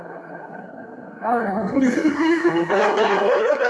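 Small long-haired dog growling in a long, steady grumble, then breaking into a louder, wavering, rising growl about one and a half seconds in. It is a protest growl at a man reaching to take it from its owner's arms. A woman laughs over it near the end.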